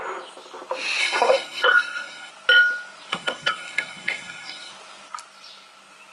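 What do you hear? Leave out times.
Glassware and tableware clinking and knocking on a table: a pint glass being handled and set down, in a long run of short, sharp clinks and taps.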